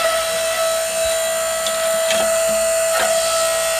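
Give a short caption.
Split-Fire 1165 electric log splitter's motor running with a steady whine while its ram drives hickory rounds through the wedge. The wood splits with a series of sharp cracks and knocks.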